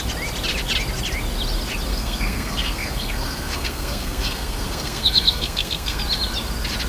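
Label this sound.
sedge warbler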